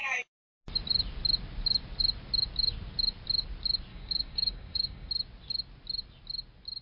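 A cricket chirping steadily, about three short high chirps a second, over a faint low rumble.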